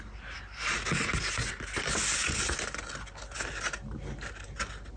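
A paperback picture book being opened and its pages handled and turned: soft paper rustles and scrapes, busiest in the first three seconds, then quieter.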